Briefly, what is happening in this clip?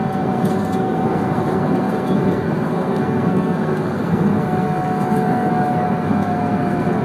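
E3-series Akita Shinkansen Komachi train running along the Ōu Line, heard inside the passenger car: a steady rumble of wheels on rail.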